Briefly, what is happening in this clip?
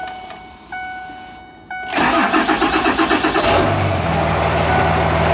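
Cummins 5.9 L 24-valve diesel in a Ford F350 being started. A few key clicks and short dash warning chime tones come first.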